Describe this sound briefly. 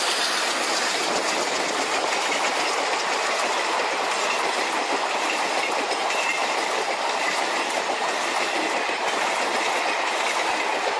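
Toy trains running on plastic track.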